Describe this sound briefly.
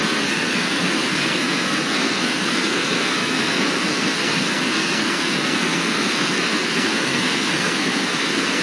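Brooks Falls, a broad low waterfall on the Brooks River, rushing steadily as water pours over the ledge: an even, unbroken wash of water noise.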